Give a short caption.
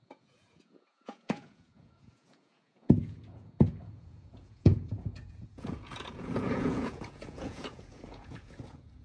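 Scattered knocks and thuds after a near-silent start.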